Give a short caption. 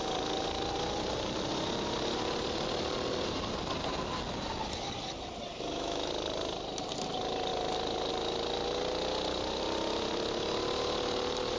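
Go-kart engine heard from the driver's seat, revs climbing and falling away lap after lap as the kart speeds up on the straights and slows for corners.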